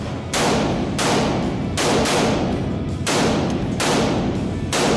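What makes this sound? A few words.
rifle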